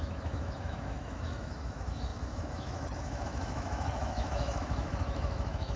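Small commuter motorcycle engine running at low speed with a rapid putting beat as the bike is ridden slowly through a cone course, a little louder around four seconds in as it passes close.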